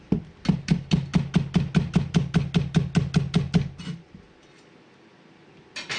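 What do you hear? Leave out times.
Chinese cleaver slicing a long green onion on a plastic cutting board.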